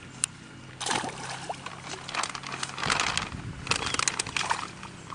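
Water sloshing and splashing in short bursts over a steady low mechanical hum, typical of fish being lifted out of water in a boat.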